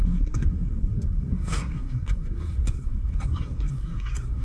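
A person chewing a mouthful of rice sprinkled with sesame salt, with many small wet mouth clicks, over a steady low hum.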